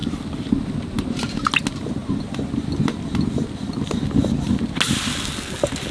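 Fire in a clay stove crackling, with sharp pops throughout. About four and a half seconds in, the wet side of a wheat-dough roti lands on the very hot iron tawa and hisses loudly, the hiss fading over the next two seconds.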